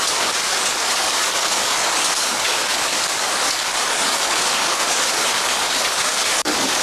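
Rain falling steadily onto a wet concrete floor, drops splashing on the water film that covers it.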